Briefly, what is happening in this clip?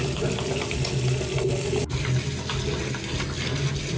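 Bathroom tap running into a ceramic washbasin while wet hands rub bars of soap into lather, the steady splash flecked with small wet squelches and crackles.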